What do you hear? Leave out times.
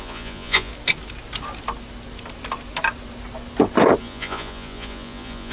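Light clicks and taps of a CRT television's plastic chassis and wiring being handled.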